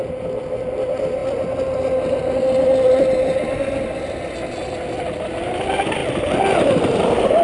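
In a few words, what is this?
RC boat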